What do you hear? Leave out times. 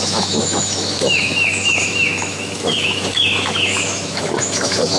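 Sow and one-week-old piglets grunting faintly now and then as they root about, with high chirping calls in the background.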